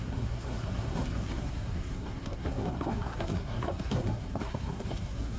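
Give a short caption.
Heavy diesel earthmoving machinery running under load.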